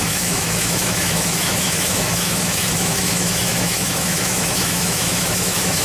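Big-block Chevrolet 540 cubic-inch V8 idling steadily on the engine dyno.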